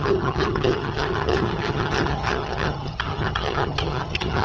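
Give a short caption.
Chorizo being scraped off the bottom of a pan and stirred: a steady scraping and rubbing, with frequent small clicks of the utensil against the pan.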